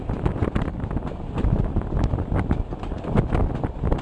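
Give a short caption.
Wind buffeting the microphone at an open carriage window, over the rumble of a moving train, with irregular clicks and knocks from the coaches' wheels on the track.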